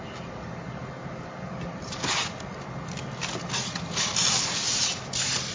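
A styrofoam block being handled and rubbed by hand, giving a series of irregular scraping, crunching noises from about two seconds in, loudest near the end, over a faint steady low hum.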